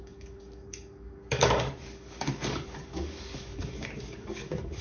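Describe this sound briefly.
A cardboard subscription box being cut open with scissors and unpacked.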